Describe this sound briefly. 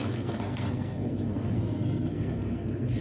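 A few short rustles and light taps of a plastic packet as cornflour is shaken out of it onto vegetables in a glass bowl, over a steady low hum.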